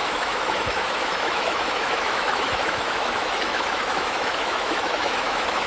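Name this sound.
water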